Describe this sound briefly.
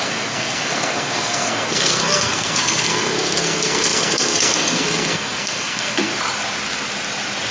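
Metal tongs clicking against a ceramic bowl as food is set into it.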